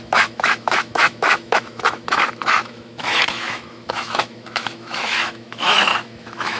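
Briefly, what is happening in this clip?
A white plastic scraper rasps thick algae off the plastic mesh screen of an algae turf scrubber in a long run of short, repeated strokes.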